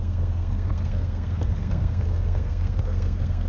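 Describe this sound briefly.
Small self-drive motorboat under way: its engine makes a steady low drone while water rushes and splashes along the hull.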